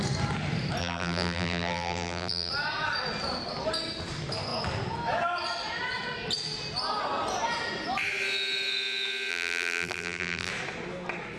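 Scoreboard buzzer sounding one steady tone for about two seconds, about eight seconds in, as the game clock runs out to end the period. Around it are basketball dribbling and shouting voices in a reverberant gym.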